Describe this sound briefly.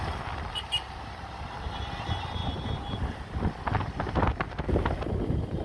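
Motorcycle running along a mountain road, heard from the rider's seat with wind rumbling on the microphone.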